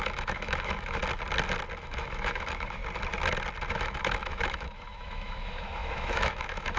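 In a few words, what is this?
RC car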